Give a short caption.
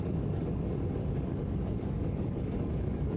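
Cabin noise inside an Embraer E175 on its takeoff roll: the jet's two General Electric CF34-8E turbofans running at takeoff power with the roll of the wheels, a steady, even noise heard from a window seat beside the wing.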